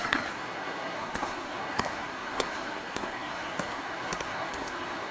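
Footsteps on a concrete floor, a little under two steps a second, over a steady low workshop hum. A short rustle, like cloth being handled, comes just at the start.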